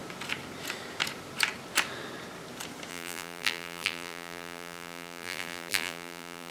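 Scattered small clicks and ticks, about a dozen at irregular intervals, as a compact rifle scope is handled and its knobs are turned.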